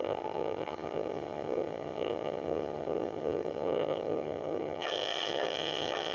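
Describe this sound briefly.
LGB G-scale model train running along the garden track.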